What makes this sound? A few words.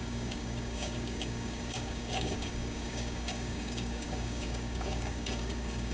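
clicks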